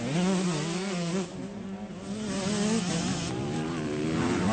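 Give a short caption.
Off-road enduro motorcycle engine revving, its pitch rising and falling many times as the throttle is opened and closed.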